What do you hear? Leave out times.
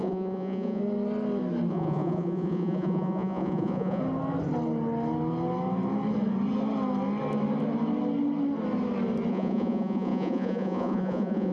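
Engines of several folkrace cars racing, their pitch rising and falling continuously as the drivers rev up, shift and lift off for the corners.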